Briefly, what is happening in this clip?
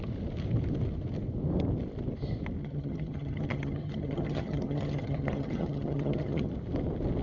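Mountain bike descending rocky singletrack: wind buffets the action-camera microphone in a steady low rumble, and tyres roll over loose gravel and stones with frequent short rattles and knocks from the bike.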